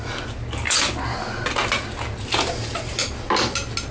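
Flat-blade screwdriver scraping old wax and grime out of a toilet flange's bolt slot: a handful of short, irregular metallic scrapes and clicks about a second apart, over a low steady hum.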